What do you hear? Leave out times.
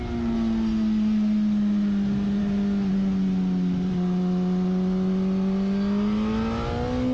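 2020 Suzuki GSX-R1000R's inline-four engine running hard on track. Its pitch sinks as it slows for corners and climbs again as it drives out.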